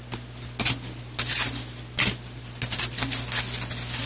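Football trading cards being flipped through by hand: a scattering of soft clicks and short brushing slides as card stock slips against card stock.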